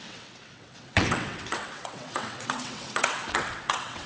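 A table tennis rally: the plastic ball clicks sharply off the bats and the table in quick alternation, about three clicks a second, starting about a second in.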